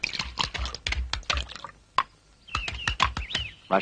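A run of light, irregular clicks and taps, with a few short chirping sounds a little before three seconds in.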